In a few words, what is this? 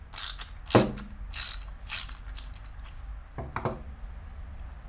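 ratchet wrench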